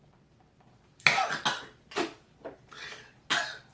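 A man coughing and sputtering, about four sharp coughs starting a second in, after water splashed into his face.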